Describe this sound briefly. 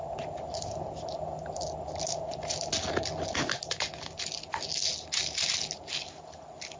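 Crackling and crunching of plastic as a small pumpkin-shaped plastic container is gripped and opened by hand.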